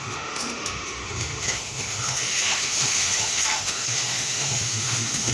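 Washed basmati rice sizzling in hot ghee as it is tipped from a steel strainer into a nonstick pan and stirred with a silicone spatula, with light taps and scrapes. The sizzle grows louder about halfway through as the rice is spread and stirred.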